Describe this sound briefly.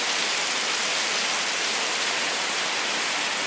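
Heavy rain falling in a steady, even hiss that neither builds nor eases.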